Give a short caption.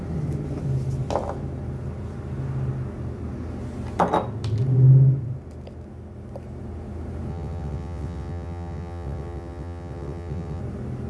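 Spoon clinking and scraping against a small bowl while mixing a turmeric powder paste, with scattered clicks and knocks, over a steady low hum.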